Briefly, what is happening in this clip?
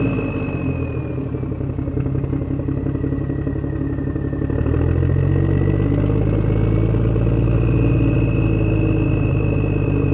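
A vehicle engine running, its pitch swelling up and falling back several times like slow revving, with a thin whine above it that glides up and down.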